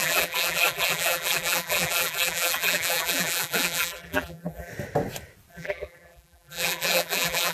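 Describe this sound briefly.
Agawa Canyon Boreal 21 folding bow saw cutting through a dead stick in quick push-pull strokes, in four bouts with short pauses between them.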